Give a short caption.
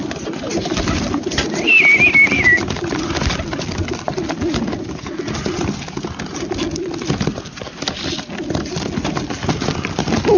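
A flock of tippler pigeons cooing continuously while feeding, with scattered taps and wing flutters.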